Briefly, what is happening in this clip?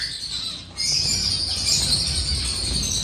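Aviary full of zebra finches and cockatiels: many birds chirping and calling together, with a run of short upward-sweeping calls and wings flapping.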